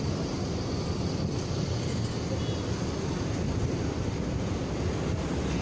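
Steady low rumble of road traffic under wind buffeting on the microphone, with no distinct engine note standing out.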